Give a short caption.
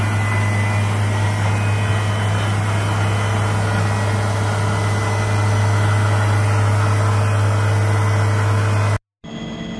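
1985 Okuma MC-4VA CNC vertical machining center running under power, a steady machine hum with a strong low drone.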